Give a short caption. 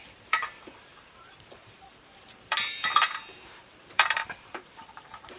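Shelled beans dropping into a metal plate, landing as four or so short clinks with a brief metallic ring, while dry bean pods are split by hand.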